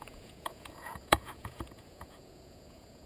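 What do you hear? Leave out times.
Footsteps through tall dry weeds and grass: scattered crunches and snaps.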